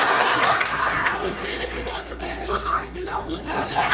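Audience laughing and chattering. The laughter thins after about a second and a half into scattered voices.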